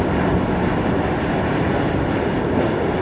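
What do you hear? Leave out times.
Jet engine noise of a Boeing 787-9 Dreamliner on landing approach.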